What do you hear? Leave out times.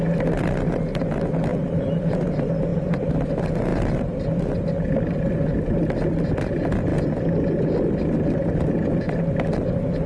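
Rolling noise of a bicycle ridden over paths and pavement, picked up by a camera mounted on the bike: a steady rumble with a constant hum and scattered rattling clicks over bumps.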